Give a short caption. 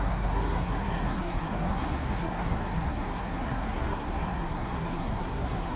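Steady road traffic noise from a nearby street: a continuous low rumble with an even hiss over it.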